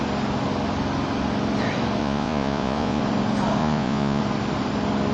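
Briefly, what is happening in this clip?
Steady low machine hum, like a fan or air conditioner.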